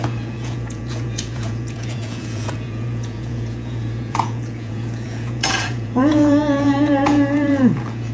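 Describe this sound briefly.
Eating by hand at a plate: scattered crunches of raw cucumber being bitten and light clicks of dishes, over a steady low hum.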